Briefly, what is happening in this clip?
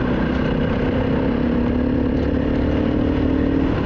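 KTM 350 EXC-F's single-cylinder four-stroke engine running under way, its revs rising and falling with several surges.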